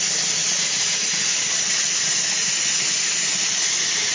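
Tap water pouring into a sink as it fills, a steady, loud hiss of splashing water heard up close.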